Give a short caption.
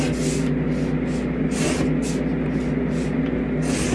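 Pencil drawing lines along a plastic ruler on paper.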